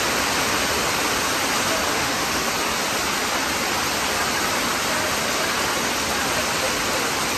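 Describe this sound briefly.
Heavy tropical rain pouring down, a dense, steady hiss that does not let up.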